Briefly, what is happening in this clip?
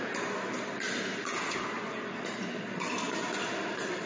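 Pickleball rally.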